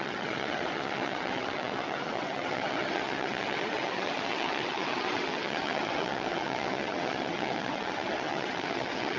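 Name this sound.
ocean waves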